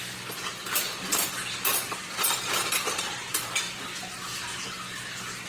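Dishes and kitchen utensils clinking and clattering in a quick run of sharp knocks for about three seconds, over a steady background hiss.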